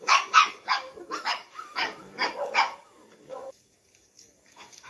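Dog barking in a rapid run of about eight or nine sharp barks over some three and a half seconds, then a couple of faint barks near the end.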